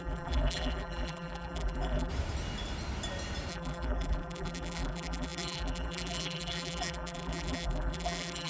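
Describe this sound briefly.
Cowbells on grazing cows clanking and ringing irregularly, over a steady low rumble.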